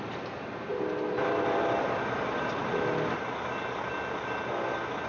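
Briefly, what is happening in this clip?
A locomotive horn sounds a series of chord blasts, several steady notes held together.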